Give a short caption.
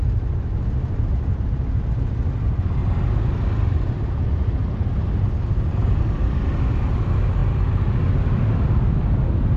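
Steady city street traffic.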